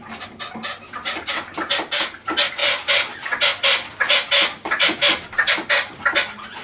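Red-legged partridge calling: a rapid run of short repeated notes that grows louder through the middle and stops about six and a half seconds in.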